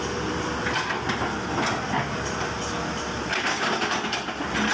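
Crawler hydraulic excavator running as its bucket scoops up and lifts a rubber tyre. The engine and hydraulics hum steadily under irregular clatters and knocks from the bucket and linkage.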